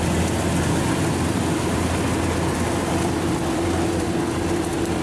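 Kubota DC105X rice combine harvester running steadily, a loud unbroken diesel drone with a held tone and a wash of machinery noise over it.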